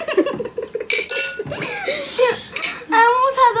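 A metal spoon and bowls clinking against each other, two sharp ringing clinks about a second apart, amid children's giggling and talk.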